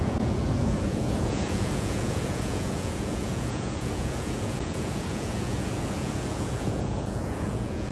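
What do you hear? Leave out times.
Hot air balloon propane burner firing in one long, steady, loud blast.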